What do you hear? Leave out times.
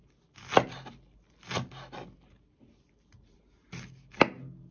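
Kitchen knife slicing banana blossom on a cutting board.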